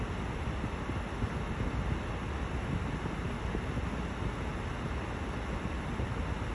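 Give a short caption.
Steady road and tyre noise heard inside a car's cabin at highway speed, an even rushing sound that does not change.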